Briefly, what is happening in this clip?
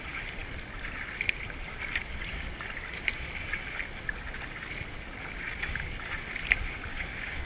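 Kayak paddle blades dipping and splashing with each stroke over a steady rush of river water along the hull, heard through a helmet-mounted camera.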